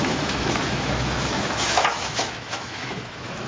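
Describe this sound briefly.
Garbage truck's rear compactor crushing bagged rubbish in the hopper over the steady running of the truck's machinery.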